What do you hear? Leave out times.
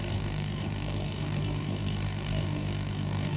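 Spitfire Mk XIV's Rolls-Royce Griffon V12 piston engine running steadily at low power during a ground run.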